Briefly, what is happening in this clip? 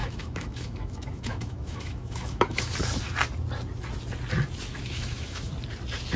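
Stiff broom bristles repeatedly scraping and swishing over concrete pavers and fallen leaves while a mini labradoodle puppy tussles with the broom.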